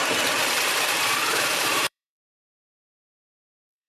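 Handheld power saw cutting notches into a wooden cabinet panel, running at full speed and then cutting off abruptly about two seconds in.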